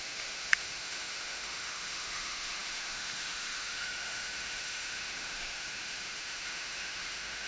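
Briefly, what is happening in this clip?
Indoor waterpark din: a steady hiss of spraying and splashing water, with a background of many voices and children's shouts.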